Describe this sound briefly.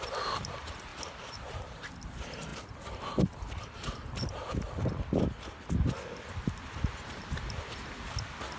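Running footsteps during a shuttle sprint: a quick, uneven string of thumps and knocks, mixed with the rubbing and jostling of a phone carried in the runner's hand.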